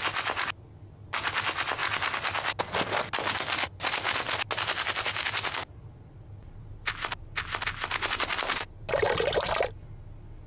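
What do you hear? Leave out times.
Small stiff brush scrubbing a rusty sheet-metal box in a tub of cleaning solution: rapid back-and-forth strokes in three long runs with short pauses between.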